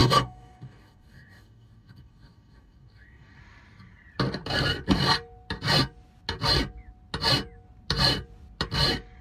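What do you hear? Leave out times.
Hand file rasping on a workpiece in two long continuous bouts with short pauses between.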